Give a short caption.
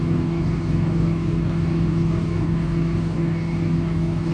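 Edmiston hydraulic circular sawmill cutting a log.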